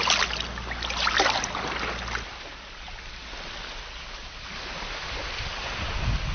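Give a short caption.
Surf on a beach with wind buffeting the microphone, starting after a brief dropout.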